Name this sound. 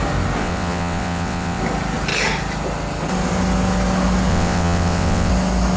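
water splash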